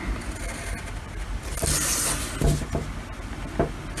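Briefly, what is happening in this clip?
Pencil drawn along a plastic ruler on paper.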